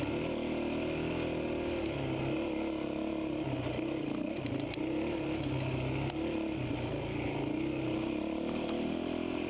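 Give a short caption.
2005 Honda CRF450X's single-cylinder four-stroke engine running under load on a dirt trail, its pitch rising and falling as the throttle is opened and rolled off.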